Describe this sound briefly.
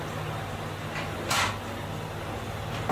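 Sewing machine table top being handled and set onto its metal stand.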